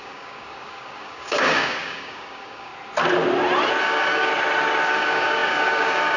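Kingston HL4000 engine lathe: a loud clunk from the headstock as its gear levers are shifted. The spindle then starts and spins up in about half a second, rising in pitch, and settles into a steady geared whine from the headstock. A smaller knock comes near the end.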